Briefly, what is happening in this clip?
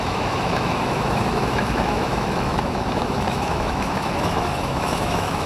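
Steady outdoor street noise: a low rumble of traffic and motorbikes, with wind on the microphone.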